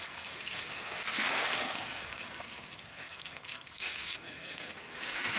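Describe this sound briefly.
Shallow water at the shoreline.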